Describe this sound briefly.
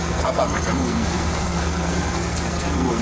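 A steady low mechanical hum, with faint voices in the background.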